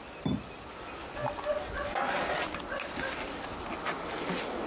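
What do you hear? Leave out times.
A few separate knocks and clinks as objects are handled and moved off a covered stationary engine.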